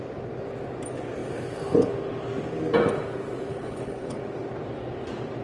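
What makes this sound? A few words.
plastic welder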